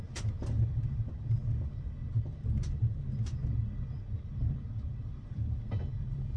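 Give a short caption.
Running noise heard inside a sleeping-car compartment of passenger coach OHANE 25 522: a steady low rumble from the train rolling on its TR217 bogies, with scattered sharp clicks at irregular intervals.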